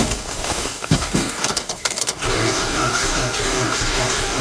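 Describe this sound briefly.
Rustling and clicks of someone settling into a car seat.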